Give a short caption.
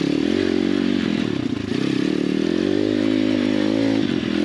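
Apollo RFZ pit bike's swapped-in 150cc single-cylinder four-stroke engine under load on a muddy, rocky trail climb, its pitch repeatedly rising and falling with the throttle.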